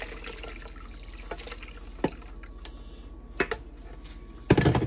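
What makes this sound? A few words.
pouring water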